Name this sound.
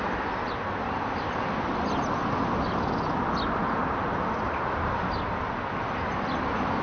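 bird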